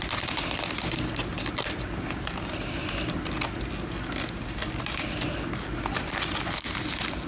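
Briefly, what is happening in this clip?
Origami paper being folded and creased by hand: irregular crinkling and short sharp crackles as the folds are pressed and shaped.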